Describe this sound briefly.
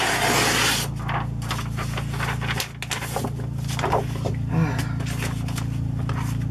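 Steady drone of a lawn mower engine running outdoors.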